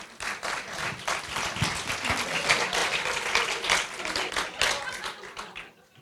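Audience applauding faintly, many hands clapping in a scattered patter that dies away about five and a half seconds in.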